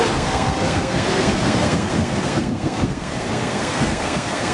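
Surf washing against rocks, with wind buffeting the microphone, as a steady rushing noise. A few faint wavering calls, from the South American sea lion colony, sound in the first second or so.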